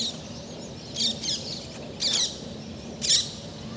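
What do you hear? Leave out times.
Birds chirping.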